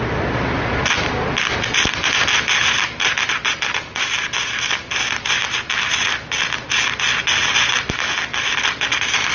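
Flux-core wire welder (Harbor Freight Titanium Easy Flux 125) arc crackling and popping irregularly for about nine seconds, starting about half a second in and stopping shortly before the end. The bead is run with too much wire stick-out, three-quarters of an inch to an inch, and an unsteady hand, which gives a spattery weld.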